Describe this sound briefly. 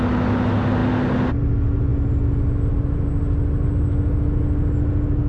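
Kenworth semi truck's diesel engine running while hauling a loaded grain trailer down a gravel road, engine and road noise together.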